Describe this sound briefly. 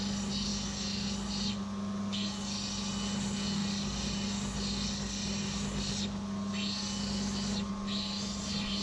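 Lapidary grinding machine running with a steady motor hum while a piece of opal is ground on its water-fed wheels.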